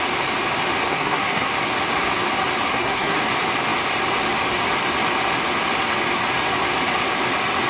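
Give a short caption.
Large commercial Power Flame oil burner running after start-up, on the first run since its burner motor was replaced.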